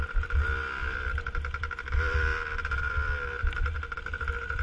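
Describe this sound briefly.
A 65cc two-stroke motocross bike's engine running hard, its pitch rising and falling with the throttle, with heavy wind buffeting and bumps on the microphone.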